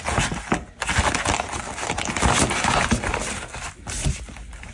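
Crinkling and rustling of a clear plastic binder pocket and paper bills being handled and pressed down, with a few sharp clicks and taps, the loudest about three seconds in.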